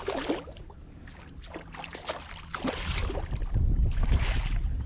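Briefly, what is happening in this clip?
A hooked redfish thrashing and splashing at the surface beside a kayak, in several splashy bursts.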